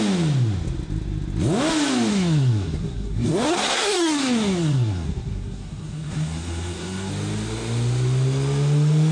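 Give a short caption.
Honda CBR600RR's inline-four revving through an Akrapovic carbon-fibre slip-on exhaust.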